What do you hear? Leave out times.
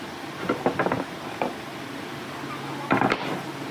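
A cordless drill runs briefly, driving a screw into pine.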